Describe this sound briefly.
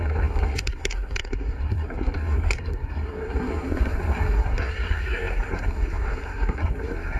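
Wind buffeting the microphone of a camera on a single-speed cyclocross bike ridden at race pace, a heavy low rumble over tyre and riding noise.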